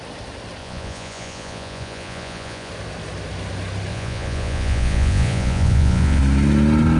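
Steady rush of water, then from about halfway a car engine growing louder and rising in pitch as it accelerates.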